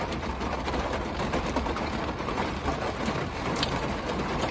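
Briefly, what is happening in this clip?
Chewing a crispy fried chicken sandwich, with rain pattering on the car body, heard from inside the car's cabin; a few faint sharp ticks.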